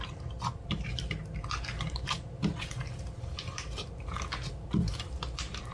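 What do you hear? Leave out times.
Slime being squished and mixed.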